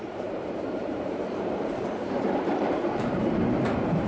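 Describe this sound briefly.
Interior running noise of a London Underground Metropolitan line train: a steady rumble and hiss from wheels on rails, growing gradually louder.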